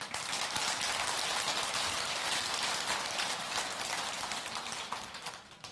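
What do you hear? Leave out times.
Audience applauding.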